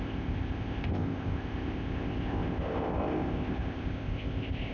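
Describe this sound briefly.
Hankyu 6300 series electric train running at speed, heard from inside the passenger car: a steady heavy rumble with a thin whine that slowly drops in pitch. There is an occasional rail-joint click.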